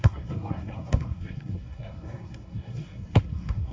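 Volleyball being struck by hands and forearms during a rally: three sharp slaps of the ball, one just after the start, one about a second in, and the loudest near the end.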